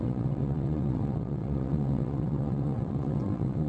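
Airbus A320 cabin noise in the initial climb just after takeoff: steady, loud rumble of the jet engines and rushing air.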